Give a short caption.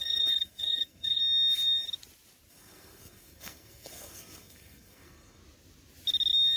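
Handheld metal-detecting pinpointer sounding a steady, high-pitched alert tone in bursts as it is passed over a metal target in a dug hole, here a piece of aluminium.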